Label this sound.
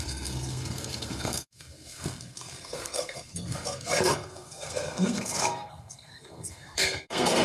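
sizzling pan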